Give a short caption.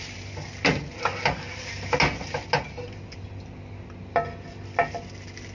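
A spatula knocking and scraping against a non-stick wok and a plate while meat is dished out: scattered sharp clinks.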